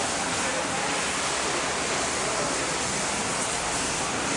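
High-pressure water jet of a pressure washer hissing steadily as it sprays the tiled floor.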